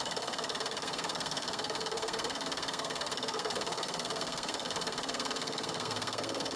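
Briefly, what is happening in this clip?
Carbon-arc film projector running, its mechanism clattering rapidly and steadily as the film runs through.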